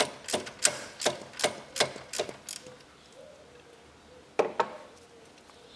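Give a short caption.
Ratchet wrench clicking as a nut is backed off the alternator's ground terminal.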